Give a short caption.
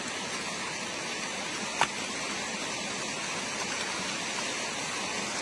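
Shallow rocky stream water rushing steadily.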